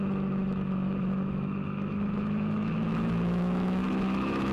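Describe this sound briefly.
Suzuki TL1000R's V-twin engine running hard under the rider, its note rising and falling with the throttle, with abrupt drops in pitch at gear changes.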